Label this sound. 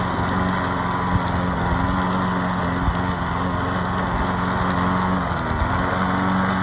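lawn mower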